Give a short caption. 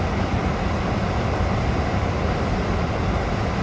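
Steady low engine rumble of idling vehicles heard from inside a stopped car's cabin.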